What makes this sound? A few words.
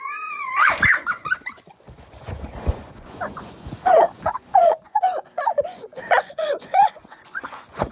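dog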